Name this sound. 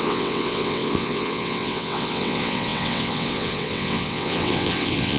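rewinder machine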